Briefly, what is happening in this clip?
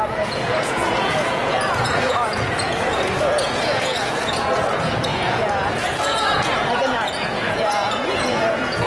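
A basketball being dribbled on a hardwood gym floor, with players' feet on the court, under constant indistinct chatter and calls from the crowd and players, echoing in a large gym.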